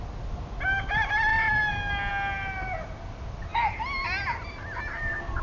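A rooster crowing once, one long, nearly level call, followed about a second later by a run of short, arching bird calls.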